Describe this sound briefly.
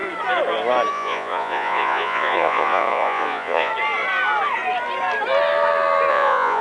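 Spectators on the sideline talking and calling out, many voices overlapping.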